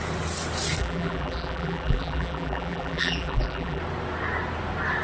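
A parrot feeding: scratchy crunching and soft clicks, with two brief dull thumps about one and a half and three seconds in. A steady low hum runs underneath.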